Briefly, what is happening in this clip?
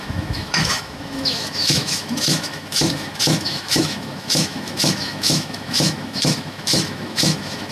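Cleaver chopping coriander and other fresh herbs on a thick round wooden chopping block.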